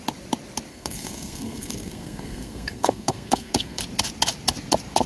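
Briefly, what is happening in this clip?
Wooden pestle pounding red chillies in a wooden mortar: a few scattered knocks.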